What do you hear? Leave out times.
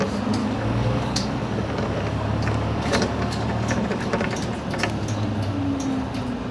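Inside a Nissan Space Runner city bus: the engine runs as the bus drives slowly.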